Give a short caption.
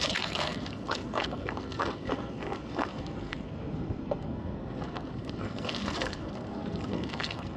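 Shallow water splashing and sloshing in two flurries of short, sharp splashes, over a steady hiss of wind and moving water.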